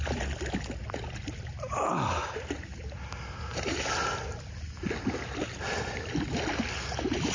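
A large hooked trout thrashing and splashing at the water's surface during the fight. Two loud short vocal exclamations from the angler stand out, one about two seconds in and one near the end.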